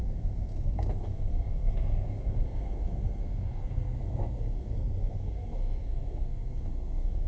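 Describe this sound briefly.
Steady low rumble of a car driving, tyre and engine noise heard from inside the cabin through a dashboard camera's microphone, with a faint steady high tone above it.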